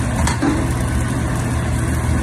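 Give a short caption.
Steady low hum of commercial kitchen equipment under a soft hiss of food frying on a flat-top griddle. A few sharp clicks of metal tongs and spatula on the griddle plate break through.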